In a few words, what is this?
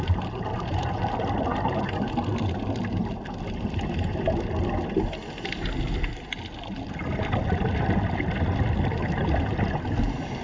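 scuba bubbles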